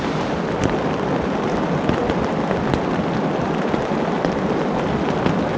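Steady rain falling, with a few louder single drops ticking sharply now and then, the clearest about two and a half seconds in.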